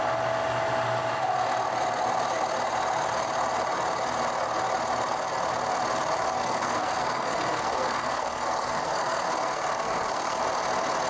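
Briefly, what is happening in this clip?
Milling machine running with an end mill cutting into the laminated wood heel of a banjo neck: a steady whine over the rasp of the cutter chipping wood.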